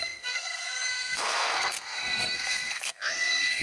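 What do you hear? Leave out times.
Feral pigs squealing in long, high cries while shotgun blasts go off among them.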